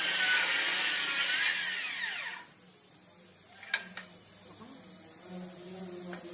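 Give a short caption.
A power tool working wood, loud in three long passes with quieter running in between.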